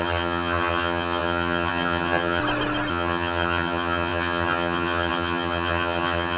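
Steady low hum with a faint hiss, with a few faint soft ticks about two and four and a half seconds in.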